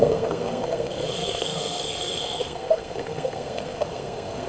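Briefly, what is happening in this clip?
Scuba regulator breathing heard underwater through a camera housing. Several rumbling surges of exhaled bubbles alternate with high whistling hisses of inhaled air through the regulator, over a steady low drone.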